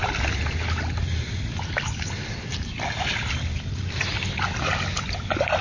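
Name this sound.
footsteps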